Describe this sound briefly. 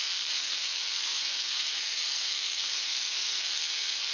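Homemade spark-gap Tesla coil running on a 9 kV 30 mA transformer, its static spark gap firing and purple streamers coming off the toroid's breakout screws. The discharge noise comes on abruptly and holds steady and loud.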